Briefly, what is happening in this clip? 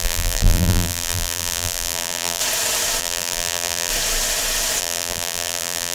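Chicken thigh pieces sizzling in oil in a nonstick frying pan, stirred and tossed with a slotted turner.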